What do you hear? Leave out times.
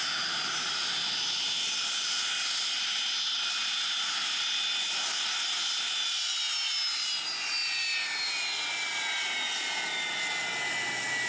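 McDonnell Douglas MD-82's rear-mounted Pratt & Whitney JT8D turbofans running on the ground: a loud steady jet rush with a whine of several high tones.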